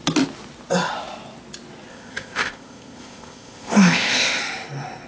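A person settling down in bed: bedding rustling and a few short soft knocks as he shifts and turns over, with a louder breathy rustle about three and a half seconds in that fades away over a second.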